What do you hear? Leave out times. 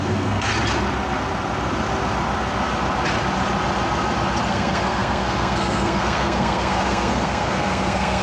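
Twin-section 2M62 diesel locomotive running, with the steady low drone of its two-stroke V12 diesel engines.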